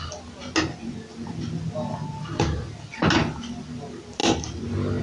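A spoon knocking and scraping against a saucepan while thick gravy with meatballs is stirred: a few separate knocks, the sharpest about four seconds in.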